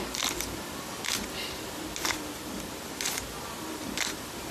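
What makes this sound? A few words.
puzzle cube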